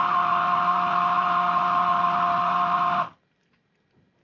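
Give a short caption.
Electric hand blender motor running steadily with a constant whine as it purees banana and milk in a glass beaker.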